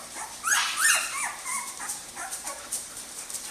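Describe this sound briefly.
Twelve-day-old Jämthund puppies whimpering and squeaking.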